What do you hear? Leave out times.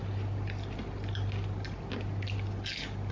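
Chewing a homemade oven-baked kale crisp that has come out burnt.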